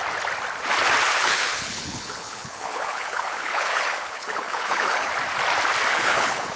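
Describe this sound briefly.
Small waves washing up onto a sandy beach and drawing back.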